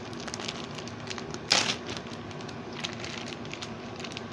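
Plastic bag of track connectors crinkling and rustling as it is pulled and stretched open, with a louder crackle about two seconds in and another near the end.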